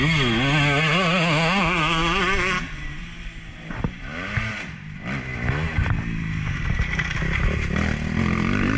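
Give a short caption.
Husqvarna 125 motocross bike's engine heard from on board, revving up and down as it is ridden round a dirt track: the pitch climbs in repeated bursts of acceleration and falls back between them, loudest at three hard pulls.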